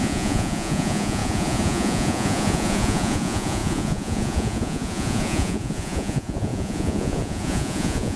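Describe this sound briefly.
Ocean surf breaking and washing up the beach, a steady loud rush with wind buffeting the microphone.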